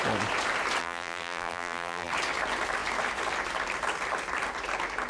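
Audience applauding, many hands clapping at once, easing off slightly near the end.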